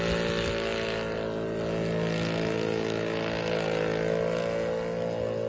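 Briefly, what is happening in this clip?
Mercedes C63 AMG's 6.2-litre V8 held at high, nearly steady revs during a burnout, with the noise of the spinning rear tyres underneath.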